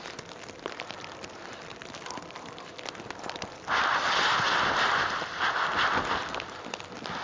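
Soft scattered crunches of a shovel in deep powder snow. About three and a half seconds in, a loud rush of snow and nylon tent fabric lasts about three seconds as the buried tent fly is pulled at and freed.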